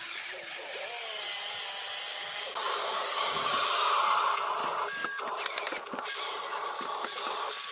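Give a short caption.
Electric motors of a toy RC excavator whining, the pitch rising and falling over and over as the boom and bucket move.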